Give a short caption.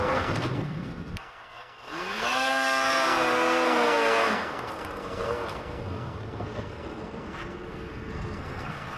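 Snowmobile engines revving and easing off as the sleds are ridden through deep snow, with several sharp rises in pitch.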